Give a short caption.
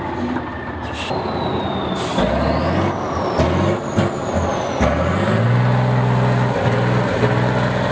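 Tatra 6x6 trial truck's diesel engine working hard under load in deep mud, revving up in two long surges, with a high whine that rises and falls with the revs. A few short sharp hisses break in between.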